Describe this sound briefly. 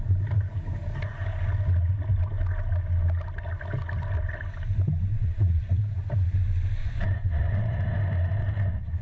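Yamaha Enduro two-stroke outboard motor running on the boat at a steady high pitch.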